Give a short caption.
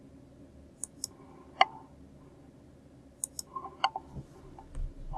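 Computer mouse clicking about a dozen times at irregular intervals, some clicks in quick pairs, as lines are picked and trimmed in a CAD sketch.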